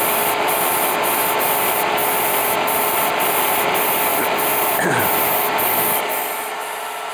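IBM DPS-2000BB server power supply hissing under about 60–70 A load, the hiss pulsing about twice a second: the sign of its output voltage fluctuating at this load. About six and a half seconds in, the noise drops noticeably.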